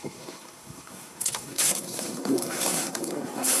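Footsteps on loose volcanic tephra and lava rock: a few separate crunches about one and a half seconds in, then a rush of rising noise near the end.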